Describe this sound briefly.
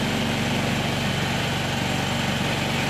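Range Road RR5029 portable band sawmill running under power, its engine holding a steady note as the band blade cuts along a log. The sound grows slightly louder in the later part as the saw head comes closer.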